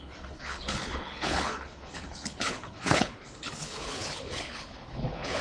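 Irregular rustles and scuffs of cut grass fodder being handled and pushed into a woven sack, mixed with footsteps in sandals on a dirt yard; the loudest rustle comes a little past the middle.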